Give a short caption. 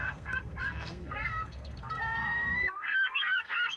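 Gulls calling: a rapid run of short squawks that rise and fall in pitch.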